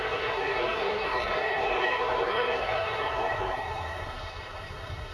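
Diesel locomotive air horn sounding one long blast, several notes together, that fades out about three and a half to four and a half seconds in, over a low rumble.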